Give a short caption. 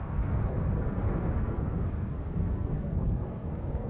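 Wind noise buffeting the camera microphone during a paragliding flight, a steady low rumble throughout.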